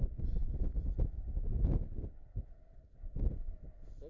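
Wind buffeting the microphone of a body-worn action camera, a loud, gusting low rumble with a few brief knocks in it.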